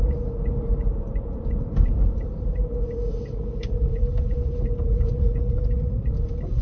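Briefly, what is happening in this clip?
Car driving at road speed, heard from inside the cabin: a steady low rumble of engine and tyre noise.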